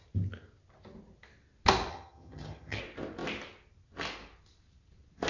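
A door being opened: a sharp clunk about one and a half seconds in, the loudest sound, followed by several short scraping, rattling noises and another near the end.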